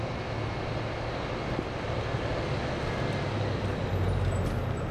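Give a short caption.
Road traffic noise from passing cars, a steady rumble and hiss.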